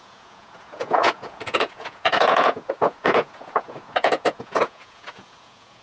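Small hammer tapping the wooden handle and brass ferrule of a Japanese nata, driving them home onto the tang during final assembly: a quick run of sharp taps, densest about two seconds in, stopping about four and a half seconds in.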